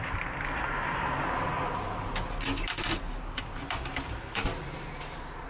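Black plastic lid of a drum-type vacuum cleaner being handled and fitted back onto the canister: a soft scraping, then a cluster of sharp plastic clicks and knocks about halfway through and another knock near the end. The motor is not running.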